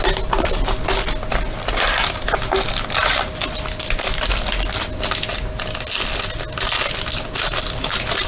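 Foil wrapper of a 2022 Topps Museum Collection baseball card pack crinkling as it is handled and torn open: a run of irregular crackles and rustles.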